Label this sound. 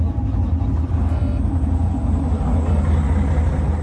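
truck engine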